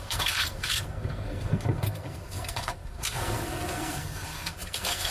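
Light clicks and rustles of small parts being handled by hand, in short clusters near the start and again one and a half to two and a half seconds in, over a low steady hum.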